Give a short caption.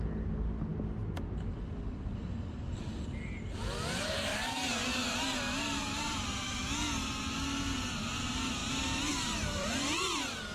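GEPRC CineLog 35 cinewhoop's brushless motors and ducted propellers whining.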